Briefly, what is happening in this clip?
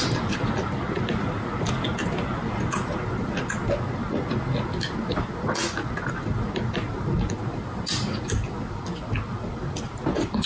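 Close-up eating of starch fufu and fish in sauce by hand: wet chewing and lip-smacking, with irregular sharp mouth clicks and smacks.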